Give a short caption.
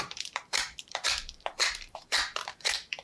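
The freshly re-sharpened blade of a vintage Klein electrician's pocket knife whittling a wooden block.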